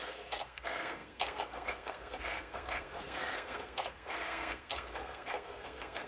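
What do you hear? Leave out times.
Cricut cutting machine cutting iron-on vinyl: its motors drive the blade carriage and mat in short runs.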